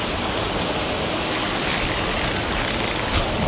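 Steady rushing noise of churning water at the surface of the pond.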